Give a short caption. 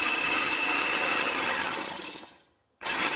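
Electric food processor grinding a dry spice mix to powder, run in two pulses.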